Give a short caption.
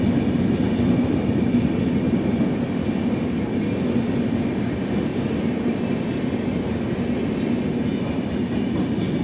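Passenger coaches of an Indian express train running past at speed: a steady rumble of wheels on the rails.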